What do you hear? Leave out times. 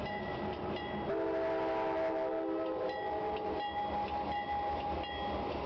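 Diesel freight locomotive's multi-chime air horn sounding the grade-crossing signal: two long blasts, a short one.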